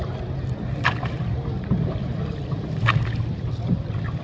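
Riverboat underway: a steady low hum with a short, sharp knock about every two seconds, twice in this stretch.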